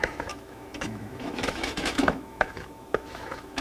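Wooden spoon stirring a chunky potato salad in a plastic mixing bowl: scattered, irregular light clicks and knocks of the spoon against the bowl.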